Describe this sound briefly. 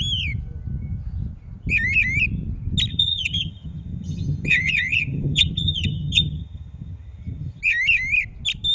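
Oriental magpie-robin (kacer) singing loudly.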